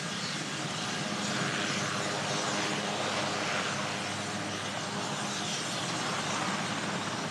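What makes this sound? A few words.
helicopter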